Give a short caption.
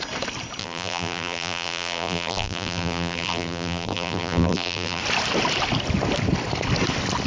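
Choppy harbour water slapping and lapping around a kayak, with wind buffeting the microphone.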